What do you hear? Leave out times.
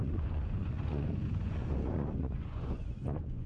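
Mountain bike ridden downhill on a dirt trail: continuous tyre rumble with frequent knocks and rattles from the bike over rough ground, and wind buffeting the microphone.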